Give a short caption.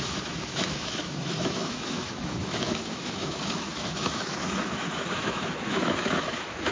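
Dog sled running over a packed snow trail: the runners scrape and crunch steadily over the snow, with a few short knocks as the sled jolts.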